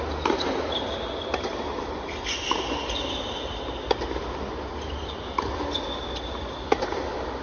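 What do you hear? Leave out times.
Tennis rally on a hard court.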